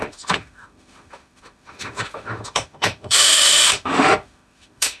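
Cordless power driver running in one short burst of under a second, about three seconds in, backing out a screw that holds a headlight adjuster to a plastic Jeep Grand Cherokee header panel. Light clicks and plastic handling come before and after it.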